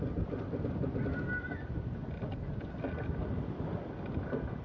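Wind buffeting the microphone and water rushing past the hull of a sailing yacht under way, with a short squeal a little over a second in and a few light clicks later on.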